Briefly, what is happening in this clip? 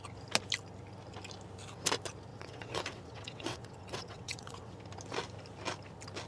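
Close-miked eating sounds: a person chewing a mouthful of food, with wet mouth clicks, lip smacks and a few crunches scattered throughout.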